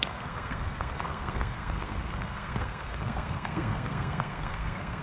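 Steady rain falling, an even hiss with no let-up, and a single sharp click just after the start.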